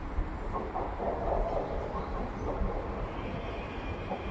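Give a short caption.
Marmaray commuter electric train running in along the platform, with a steady rumble of wheels on rail.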